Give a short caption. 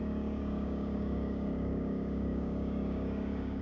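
Can-Am Outlander XMR 850 ATV's V-twin engine running under way.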